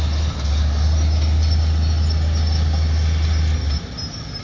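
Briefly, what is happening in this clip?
Heavy earthmoving machinery's diesel engine running with a steady low drone.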